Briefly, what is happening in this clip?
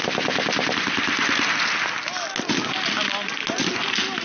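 Bursts of automatic gunfire.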